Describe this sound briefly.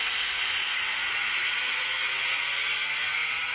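Mini moto engine running hard, its buzzing pitch rising and falling as the bike is ridden lap after lap.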